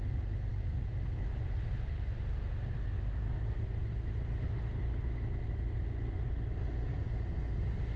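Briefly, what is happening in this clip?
Riding on a BMW C 400 X single-cylinder scooter: steady wind rumble buffeting the windscreen-mounted camera, with the scooter's engine running underneath and a faint high whine.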